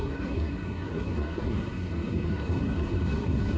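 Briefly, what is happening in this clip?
Loaded limestone hopper cars of a freight train rolling steadily past over the crossing: a continuous low rumble of wheels on rail that swells and eases a little, with steady high-pitched tones sounding over it throughout.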